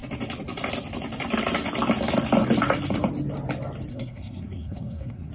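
Water poured from one plastic bottle into another that holds flowers and small pine cones: a faint trickling and pattering into the plastic, strongest in the middle.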